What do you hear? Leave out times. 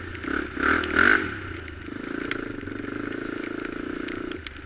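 ATV engine running while riding a rough trail.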